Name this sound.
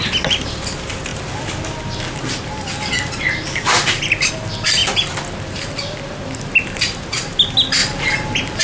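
duckling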